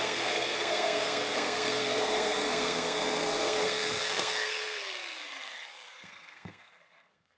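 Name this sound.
jigsaw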